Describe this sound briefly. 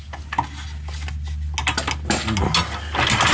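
A ratchet clicking in rapid runs as something is tightened.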